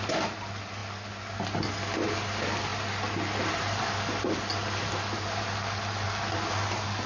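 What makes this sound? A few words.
frying food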